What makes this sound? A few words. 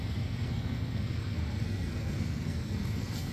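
freight train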